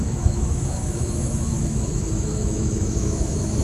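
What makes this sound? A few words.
ambient noise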